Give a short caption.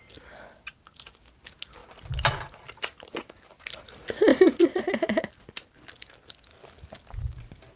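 Close-miked mouth sounds of eating a baked chicken wing: bites and wet chewing with scattered sharp clicks and smacks.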